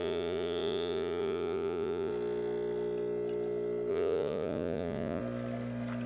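Breville Barista Express espresso machine's vibratory pump humming steadily while pulling a shot of espresso. The hum drops to a lower, stronger tone about three and a half seconds in.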